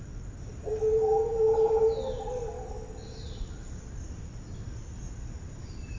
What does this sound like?
Soundscapes > Nature
howler monkeys and birds ambience in Corcovado National Park
Soundscape of a birds and howler monkeys in Corcovado National Park of Costa Rica.
jungle, howler, corcovado, monkeys